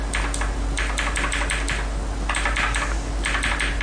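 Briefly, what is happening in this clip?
Computer keyboard keys pressed in quick bursts of several light clicks at a time, with short pauses between the bursts.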